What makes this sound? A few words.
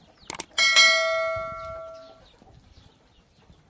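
metal clang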